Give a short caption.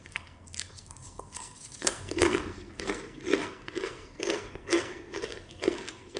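Close-miked chewing of Blue Takis rolled tortilla chips.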